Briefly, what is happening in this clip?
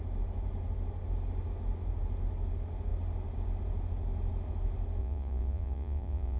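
Steady low rumble of a car cruising on a motorway, heard from inside the cabin: engine and tyre-on-road noise, even throughout with no sudden events.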